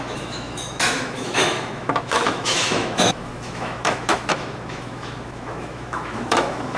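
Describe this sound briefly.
Dishes and utensils clinking and knocking irregularly, about a dozen sharp clicks, a few with a short ringing tone, over a low steady hum.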